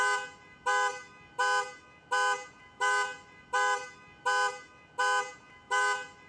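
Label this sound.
car alarm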